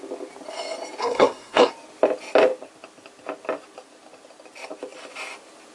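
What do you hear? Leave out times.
Hard clay mask being handled: fingers rubbing and tapping over its painted surface, with a few sharp knocks and clicks as it is turned and set down on the table.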